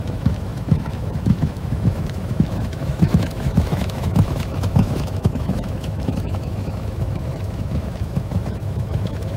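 A horse cantering on a sand arena: dull hoofbeats on the soft footing, loudest in the middle as the horse passes close, then fading as it moves away.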